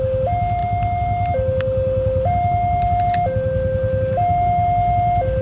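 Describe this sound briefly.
Railway level crossing warning alarm, the Indonesian two-tone type, sounding hi-lo.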